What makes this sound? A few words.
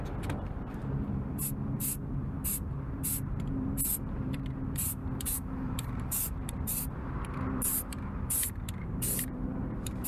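spray can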